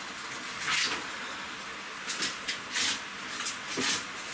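Off-camera kitchen handling noises: about five short rustles and knocks spread over a few seconds, as things are moved about on the counter.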